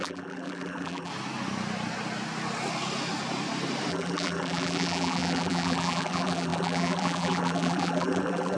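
Steady rushing background noise with a low hum, slowly growing louder, like distant traffic; a single short click just after the start.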